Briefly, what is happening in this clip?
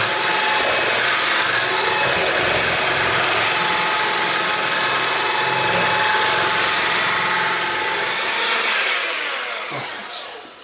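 A whisk beating batter in a stainless steel bowl.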